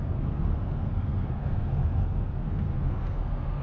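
Steady road and engine noise inside the cabin of a vehicle driving at highway speed. It is mostly low-pitched and holds an even level throughout.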